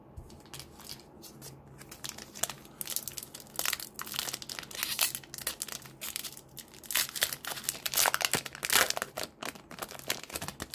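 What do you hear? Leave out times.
Trading-card pack wrapper crinkling and tearing as it is ripped open.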